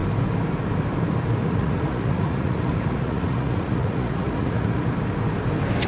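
Steady road noise inside a moving car's cabin, with a brief click near the end.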